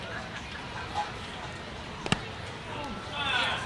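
A single sharp crack about two seconds in as the pitched baseball hits the catcher, over faint ballpark ambience. It is followed near the end by a faint voice-like cry.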